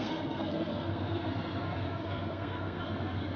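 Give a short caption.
Helicopter carrying a slung bucket flying away overhead, its rotor and engine noise steady and slowly fading.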